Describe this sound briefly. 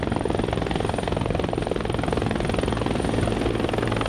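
Bell 212 and Bell 412 twin-turbine helicopters running close by, hovering and flying: a steady, loud rotor beat with heavy rotor wash.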